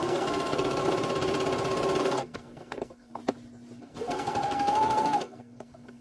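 Electric domestic sewing machine stitching: it runs steadily for about two and a half seconds, then stops, with a few light clicks in the pause. About three and a half seconds in it runs again for about a second, its motor whine rising a little as it speeds up, then stops.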